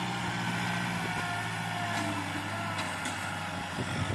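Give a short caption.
Kubota M6040 tractor's diesel engine running under load as it pushes soil with its front blade and drags a disc harrow.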